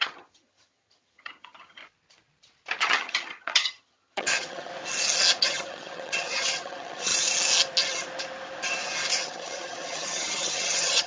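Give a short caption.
Wooden boards knocking and clattering as they are handled.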